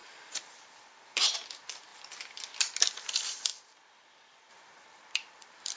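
Postcards being handled and set down on a stack: scattered light paper rustles and soft taps, busiest about two and a half to three and a half seconds in.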